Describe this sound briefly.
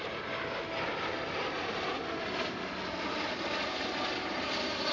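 Two L-39C Albatross jet trainers pass in close formation, their turbofan engines giving a steady rushing jet whine.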